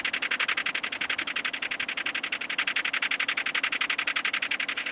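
TIG welding arc on a steel tube frame, buzzing in a fast, even pulse of about a dozen beats a second; the arc stops near the end.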